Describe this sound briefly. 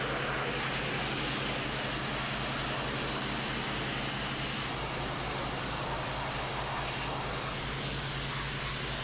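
Dirt bike engines idling.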